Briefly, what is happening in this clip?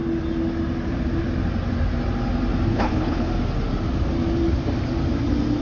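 Motor vehicle passing on a city street.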